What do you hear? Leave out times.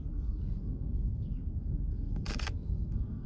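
Sony A7III camera shutter firing in bursts.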